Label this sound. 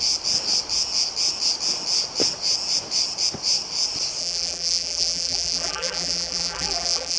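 insects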